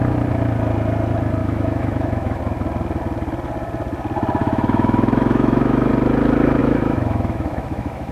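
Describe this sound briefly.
Kawasaki KLX140G's small air-cooled single-cylinder four-stroke engine running under way, its revs rising and falling.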